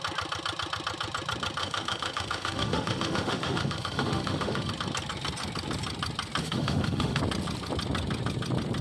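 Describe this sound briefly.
Kubota RD 65 DI-1S single-cylinder diesel engine on a Quick Impala hand tractor running with a rapid, steady knock while plowing a wet rice field. Its note grows louder and deeper a few times as the load comes on.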